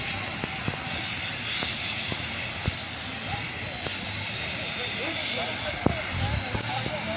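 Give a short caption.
Helicopter turbine engine running steadily with a faint high whine after a crash landing, with people shouting in the distance.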